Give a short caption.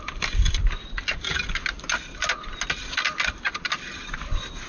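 Small folding shovel digging into leaf-strewn, stony forest soil.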